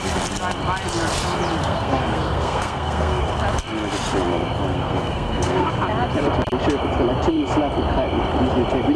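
Several people talking indistinctly over a steady low rumble, with no clear words.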